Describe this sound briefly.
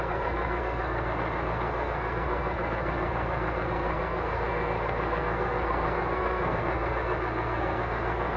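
Scania crane truck's diesel engine running steadily, driving the hydraulics of its truck-mounted loader crane while it lifts a pallet of stone.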